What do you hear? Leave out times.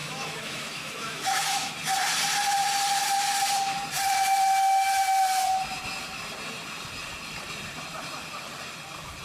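Steam whistle on the steam narrowboat President: several short toots, a burst of hissing steam.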